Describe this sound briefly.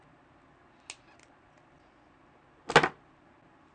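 A few faint clicks of pliers working on a lithium-ion battery pack.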